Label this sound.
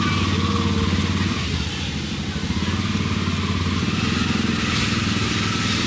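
engine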